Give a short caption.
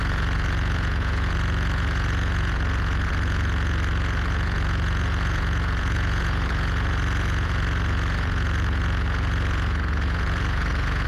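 Predator 212cc single-cylinder four-stroke engine running steadily and loudly at an unchanging speed, driving the canoe's inboard shaft and propeller while under way.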